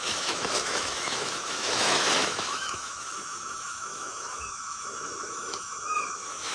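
Outdoor ambience among trees and thickets: a steady hiss with rustling, swelling into a louder rustle about two seconds in.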